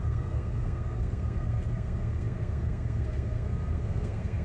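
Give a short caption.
ADL Enviro 400 MMC double-decker bus heard from inside while under way: a steady heavy engine and road rumble.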